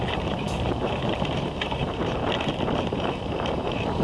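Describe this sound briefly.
Riding a bicycle along a city bike lane: wind buffeting a bike-mounted camera's microphone over tyre and road noise, with frequent light clicks and rattles.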